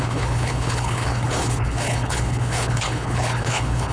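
Scissors cutting along the edge of a paper divider sealed in self-adhesive laminating sheet: quiet, repeated snipping and rasping of the blades through the plastic-coated paper.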